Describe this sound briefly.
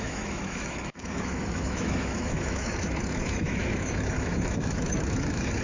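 Steady rumble and hiss of riding a bicycle on asphalt: wind on the microphone and tyre noise from the moving bikes.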